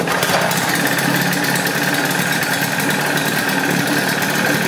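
1984 Johnson 25 HP two-stroke twin outboard engine running steadily on its freshly rebuilt fuel pump, cutting in abruptly at the start.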